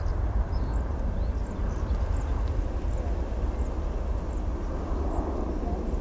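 Boeing 737 jet engines at takeoff power during the takeoff roll: steady jet noise with a deep rumble, easing slightly near the end.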